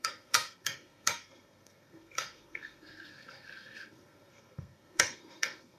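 Tomato juice poured from a glass into a ceramic bowl of sour cream: a run of sharp clicks and taps at the bowl, a soft splashing of the juice for about a second, then a few more knocks, the loudest right at the end.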